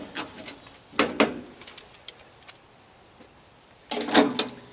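A few sharp clicks and knocks of hand tools being handled on top of a metal pool controller box: one clear knock about a second in, lighter taps after it, a quiet spell, and a quick cluster of clicks near the end.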